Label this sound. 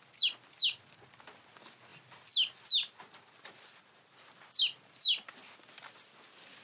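chick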